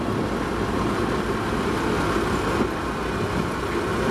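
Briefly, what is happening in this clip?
Small diesel shunting locomotive running steadily as it travels slowly along the track, its engine close by, with wheels running on the rails.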